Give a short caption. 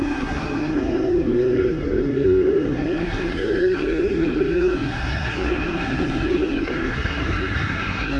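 Honda 600cc supersport motorcycle's four-cylinder engine, heard from onboard at racing revs over heavy wind rush.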